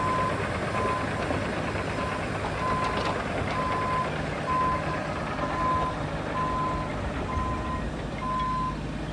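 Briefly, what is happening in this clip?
Bobcat E50 mini excavator's 48 hp diesel engine running under load as the boom and bucket are worked, with occasional metallic clanks.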